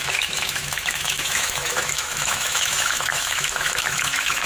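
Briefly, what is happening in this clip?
Pomfret pieces sizzling and crackling as they fry in hot oil in a frying pan.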